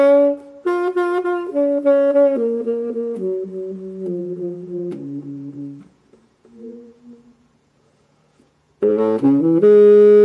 Dirk Raulf bass sax solo
open air performance during gallery opening